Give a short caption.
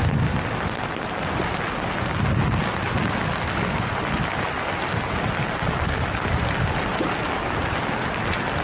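Steady hiss of winter rain falling on a wet boardwalk and leaf litter, with a few sharp drip clicks.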